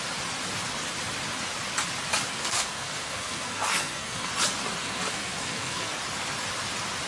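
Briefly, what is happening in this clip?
Machete striking and splitting the top of an upright bamboo pole.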